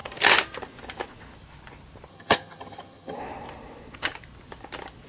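Nerf Rival Curve Shot Flex blaster worked by hand during firing and reloading: a sharp plastic snap about half a second in, a second snap about two seconds later, and a fainter click near the end, with light handling noise in between.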